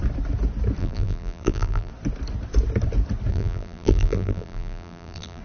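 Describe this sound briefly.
Computer keyboard typing with scattered key and mouse clicks, uneven in rhythm.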